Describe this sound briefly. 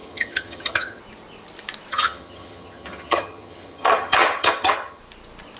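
Two eggs cracked by hand into a small nonstick bake pan, heard as small scattered clicks and eggshell crackles.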